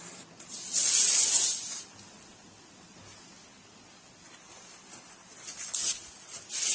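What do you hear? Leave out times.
Hobby knife blade drawn through paper along a steel ruler.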